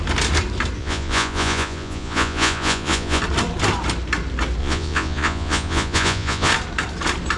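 Shopping cart being pushed across a hard store floor: a steady low rumble from the rolling wheels with a fast, irregular rattle and clatter from the cart.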